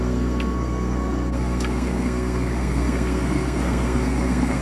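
A 4x4 truck's engine idling steadily with a low, even drone.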